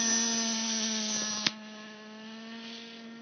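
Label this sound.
RC car engine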